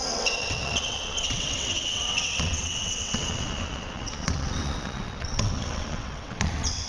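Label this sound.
basketball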